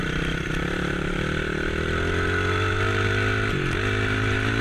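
Small dirt bike's single engine running under throttle while being ridden; its pitch climbs steadily, drops briefly a little under four seconds in, then climbs again.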